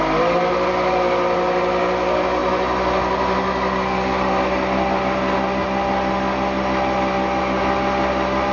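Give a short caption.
Yamaha 60 hp two-stroke outboard motor running under way at speed, over the rush of wind and the wake.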